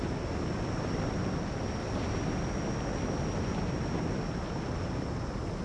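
Wind rushing over the onboard camera microphone of a radio-controlled FPV plane in low, fast flight, with a faint steady high whine held throughout.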